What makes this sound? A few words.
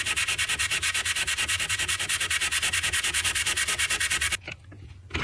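hand sanding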